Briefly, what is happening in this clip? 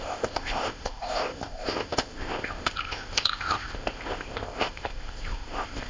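Crunching and chewing of frozen passion fruit ice, a dense run of sharp, irregular crunches as the ice is broken up between the teeth.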